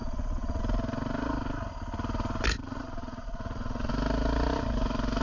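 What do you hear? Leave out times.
Dirt bike engine running while riding, its pitch rising and falling with throttle and gear changes, over a steady low rumble of wind on the microphone.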